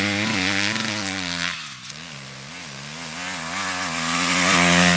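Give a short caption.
Enduro dirt-bike engines revving hard and easing off as riders race past on dirt and grass.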